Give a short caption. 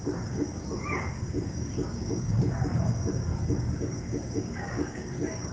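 Night chorus of crickets: a steady, high, shrill trill.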